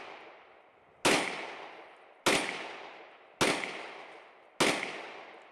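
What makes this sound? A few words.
pistol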